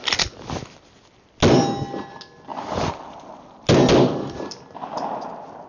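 Two gunshots about two seconds apart at a shooting range, the first followed by a ringing clang of a hit steel target plate. A softer double click comes just before them.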